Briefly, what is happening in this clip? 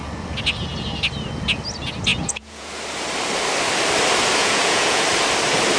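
A few short high bird notes over a low hum.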